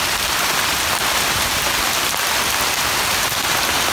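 Steady rain falling on forest foliage, an even hiss, with one short click a little over two seconds in.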